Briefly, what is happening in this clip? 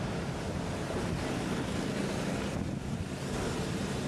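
Steady engine and road noise of a car being driven, with wind noise on the microphone.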